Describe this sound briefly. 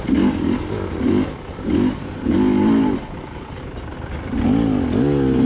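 Dirt bike engine revving up and down over and over as it is ridden on a trail, its pitch rising and falling with the throttle.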